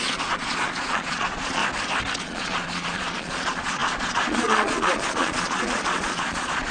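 Wet sandpaper rubbed by hand over a truck's fresh black clear coat in a steady run of short strokes, sanding down the high spots of orange peel.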